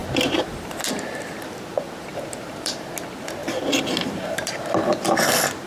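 Small plastic Lego pieces being handled and pressed together: scattered light clicks, with a short rustle about five seconds in.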